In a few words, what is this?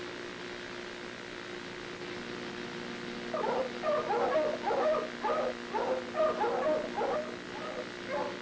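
dog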